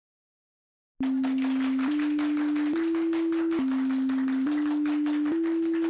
applause with do re mi